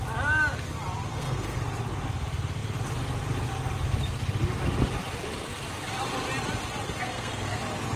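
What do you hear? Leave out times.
Motorcycle engine running steadily at low speed, with brief voices now and then.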